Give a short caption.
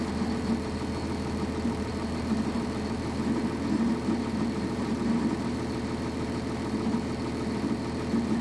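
Cummins ISC straight-six diesel engine of a 1999 NovaBus RTS transit bus running at a steady, unchanging pitch, heard from on board the bus.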